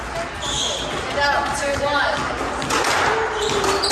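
Squash rally on a glass-walled court: the ball struck by racquets and hitting the walls, with a sharp hit about three seconds in, over background voices.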